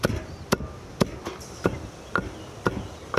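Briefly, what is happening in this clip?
Wooden pestle pounding pomegranate seeds in a big stone mortar.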